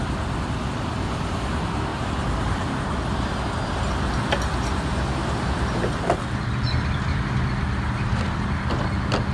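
Road traffic noise: vehicles running, with a steady low engine hum and a few brief clicks, the sharpest about six seconds in.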